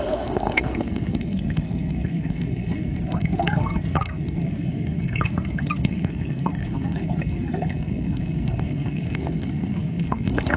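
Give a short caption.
Rocky mountain stream rushing over shallows.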